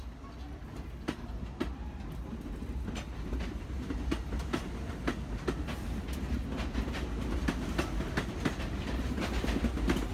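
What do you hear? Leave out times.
R42 subway train pulling out of the station and running past, getting louder as it gathers speed. Its wheels clack rapidly over the rail joints above a steady low rumble.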